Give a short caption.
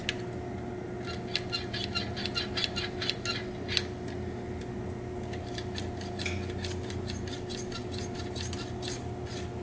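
Quick runs of small clicks and taps from fingers working the small parts of a 1/6-scale Honda Monkey model motorcycle.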